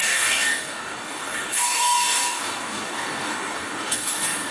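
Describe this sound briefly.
Freight cars, rusty tank cars among them, rolling slowly during switching, their steel wheels giving several short, high squeals against the rails over a steady rumble and clatter of wheels on track.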